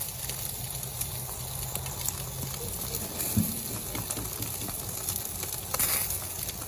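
Bacon-wrapped stuffed jalapeño peppers sizzling on a gas grill, with scattered faint crackles.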